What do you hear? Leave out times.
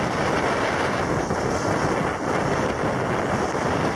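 Wind buffeting the microphone: a steady, fluttering rumble that drowns out the stage sound.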